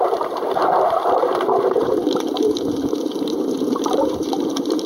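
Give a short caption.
Sea water sloshing and rushing around a camera carried by a swimming snorkeler.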